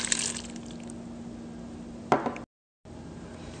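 Water poured from a small cup into a blender jar packed with chopped vegetables, a short splashing pour in the first second. Then a faint steady hum with one short knock just after two seconds, and a sudden cut to silence.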